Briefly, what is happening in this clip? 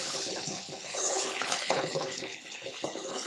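Chicken heads sizzling in hot oil in an aluminium kadhai, with a metal spatula scraping and clinking against the pan as they are stirred.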